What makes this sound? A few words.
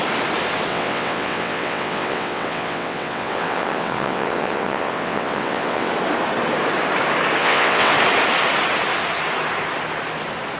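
ocean waves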